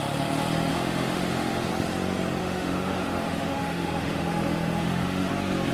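The twin 380 brushed electric motors of a Heng Long 3837 RC speedboat running steadily at speed, a constant mechanical whine.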